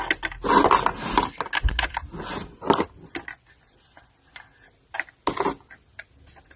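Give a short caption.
Small hard-plastic toy kitchen pieces being handled, lifted and set down.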